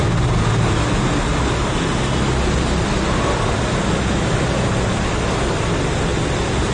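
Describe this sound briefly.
Steady outdoor night background.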